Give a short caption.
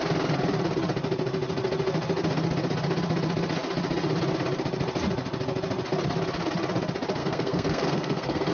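CNY E900 computerized embroidery machine stitching out a design: a fast, steady rattle of the needle working through the fabric in the hoop.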